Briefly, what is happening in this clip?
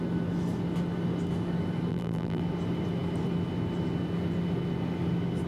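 Steady cabin noise of a Ryanair Boeing 737 jet airliner in flight: engine drone and airflow rush with a strong low hum and a few faint higher tones held evenly. A few faint ticks sound over it.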